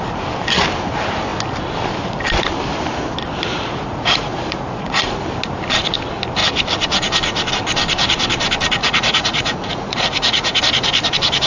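A fire steel and striker scraping against damp birch bark. There are a few single scrapes a second or two apart, then from about halfway rapid, even scraping strokes, several a second.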